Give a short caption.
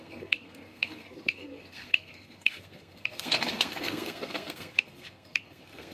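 Domestic pigeons in a wire-mesh loft: several bursts of wing flapping.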